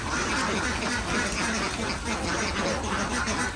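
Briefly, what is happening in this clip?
A flock of domestic ducks quacking, many calls overlapping without a break.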